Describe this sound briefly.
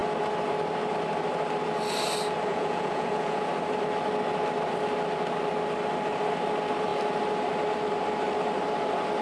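Interior running noise of a 2002 Blue Bird CS school bus with a Cummins ISL9 inline-six diesel and Allison B400R automatic: a steady rumble and road noise with a constant whine.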